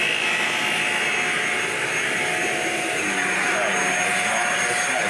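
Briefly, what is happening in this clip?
Shark Apex upright vacuum cleaner running steadily over carpet, a whining motor hum with held tones.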